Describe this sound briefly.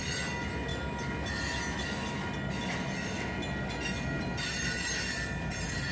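Long Union Pacific double-stack intermodal freight train rolling slowly past, its wheels clacking irregularly with a steady high squeal of wheels on rail.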